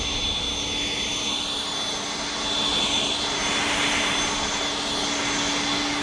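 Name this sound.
leaf blower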